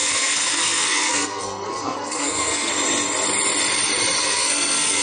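Stained-glass grinder running, its bit grinding the edge of a piece of green glass in a steady high whine. The grinding noise eases briefly about a second in.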